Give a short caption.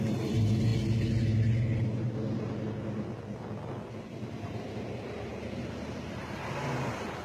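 V8 engines of Pontiac Trans Ams and Firebirds running at low speed as the cars pull away one after another past the microphone.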